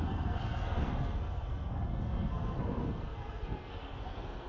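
A motor vehicle's engine running, with wind on the microphone. It eases off about three seconds in, leaving a regular low pulsing.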